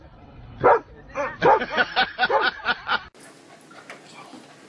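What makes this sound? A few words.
dog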